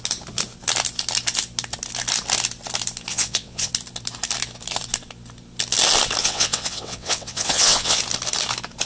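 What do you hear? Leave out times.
A Magic: The Gathering booster pack's foil wrapper crinkling in the hands and being torn open.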